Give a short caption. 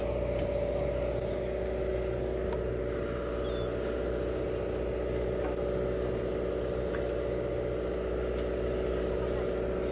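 A fishing boat's engine running at a steady pace.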